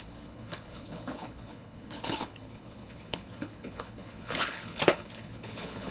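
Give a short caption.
Cardboard trading-card hobby box and its foil packs being handled and set down on a table: scattered rustles, taps and light knocks.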